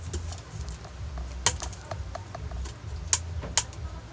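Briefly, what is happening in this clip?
Light, irregular clicks and taps from hands handling a PVC-pipe mousetrap while threading and tying its string.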